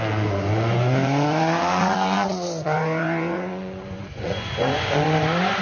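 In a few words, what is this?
car engine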